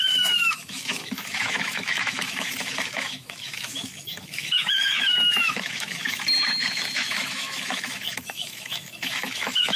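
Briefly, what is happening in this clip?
Soapy water swishing and slopping as a plastic spatula stirs it in a plastic basin.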